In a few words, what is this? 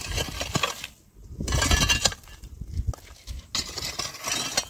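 shovel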